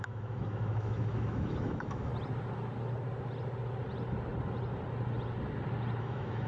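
Diesel locomotive hauling a tanker freight train, its engine running as a steady low drone heard from a distance. Two sharp clicks sound at the very start.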